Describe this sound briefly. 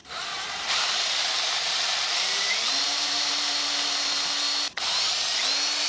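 Cordless drill boring into a rubber piece held in a bench vise.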